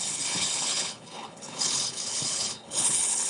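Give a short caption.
A tool cutting into a piece of wood spinning on a lathe.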